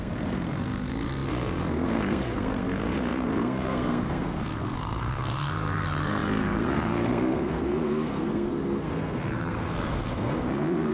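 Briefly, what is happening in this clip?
Dirt bike engine heard close up from the riding bike, revving up and dropping back again and again as it accelerates and shifts around a motocross track.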